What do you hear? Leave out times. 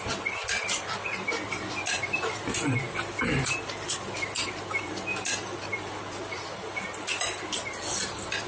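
Close-miked eating of instant fried noodles: chewing and mouth clicks, with scattered light clicks and taps of a metal spoon and chopsticks against a ceramic plate.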